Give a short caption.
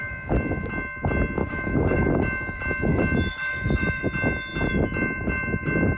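Grade-crossing warning bell ringing steadily, with gusts of wind buffeting the microphone.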